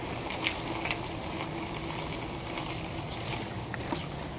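Bicycle rolling along a paved path: a steady rushing noise, with a few short high chirps or squeaks scattered through it.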